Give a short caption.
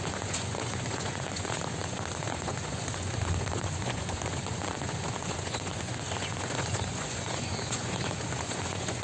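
Steady light rain, with many small raindrop ticks over a soft even hiss.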